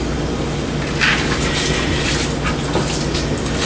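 Kitchen shears cutting through a red snapper's bones, giving a brief crunching snip about a second in and a few faint clicks afterwards, over a steady low hum.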